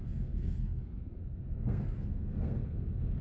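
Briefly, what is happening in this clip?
Manchester Metrolink tram (Bombardier M5000) running through the streets, heard from inside the car: a steady low rumble of traction motors and wheels on the rails.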